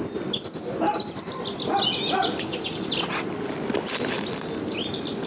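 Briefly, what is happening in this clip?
Garden birds singing.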